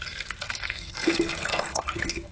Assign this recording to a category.
Sound effects > Objects / House appliances